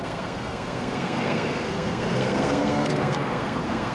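A crane's engine running under load as it lifts a slung stone section of a memorial clear. The engine gets a little louder about two-thirds of the way through, and there are a couple of faint clicks.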